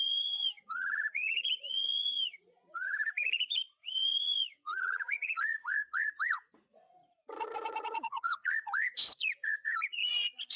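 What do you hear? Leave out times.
White-rumped shama (murai batu) singing loudly and continuously: phrases of clear whistles that rise and fall, fast trills, and the same rising note repeated several times in a row.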